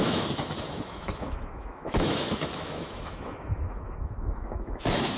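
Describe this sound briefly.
Consumer firework battery (cake) firing.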